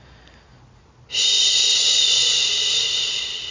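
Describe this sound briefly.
A woman shushing, 'shhhh', to soothe a baby to sleep.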